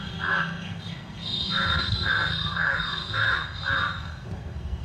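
A crow cawing over and over, with a run of quick caws about two to three a second, over a low steady hum.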